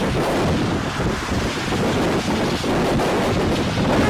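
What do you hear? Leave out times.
Steady rushing noise of wind and heavy rain on a car driving along a wet motorway, with tyre spray.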